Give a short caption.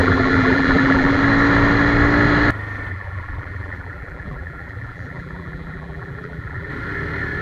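SYM Wolf T2 motorcycle engine accelerating hard through the gears, its note rising and dropping back with each upshift.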